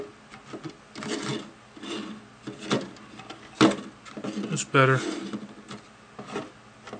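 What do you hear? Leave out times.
Scattered light knocks and clicks with soft rubbing: a small 3D-printed garbage can on TPU rubber tyres being pressed down and rolled about on a wooden tabletop to test its freshly stiffened spring suspension.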